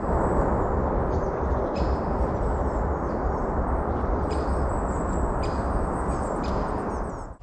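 Forest ambience: a steady, even background rustle with a few faint, short bird chirps scattered through it.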